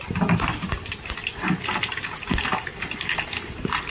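Scattered faint clicks and light knocks of parts and gear being handled, a few sharper ones about half a second and a second in and another near two and a half seconds.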